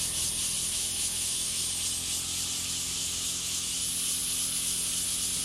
Wenquan Rd., Jhiben - Cicadas
Cicadas, Traffic Sound, The weather is very hot
Zoom H2n MS +XY